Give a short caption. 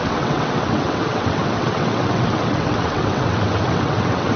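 Water pouring over a low weir at a culvert outlet into a shallow stream: a steady, even rush of falling water.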